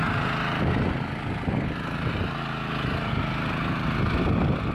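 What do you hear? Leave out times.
Walk-behind rotary tiller's small engine running continuously under load as its tines churn dry soil, the level rising and falling a little as the load changes.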